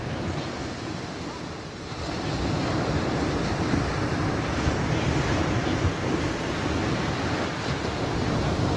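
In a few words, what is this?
surf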